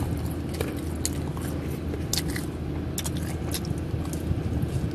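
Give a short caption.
A person chewing and biting pizza close to the microphone, with scattered small clicks and crackles, over a steady low hum.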